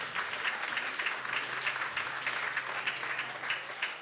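Audience applauding, a dense patter of many hands clapping that thins to a few last separate claps near the end.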